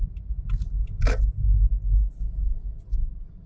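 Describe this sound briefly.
Low rumble of a car driving slowly, heard from inside the cabin.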